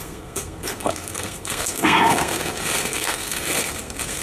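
Small clear plastic bags of LEGO parts crinkling as they are handled, in short crackly bursts with a denser rustle about two seconds in.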